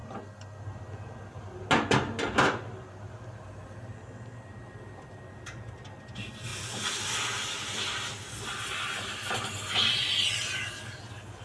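A few sharp metallic clicks at a brass service valve, then refrigerant gas hissing out of the air conditioner's service port for about four seconds before it stops.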